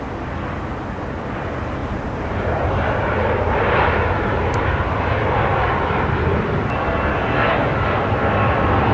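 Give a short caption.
Jet airliner engines, an Airbus A320's, growing louder and running loud as the plane moves along the runway.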